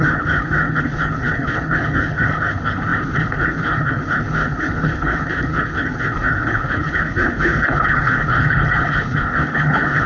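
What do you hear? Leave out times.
A backyard ride-on miniature train running steadily.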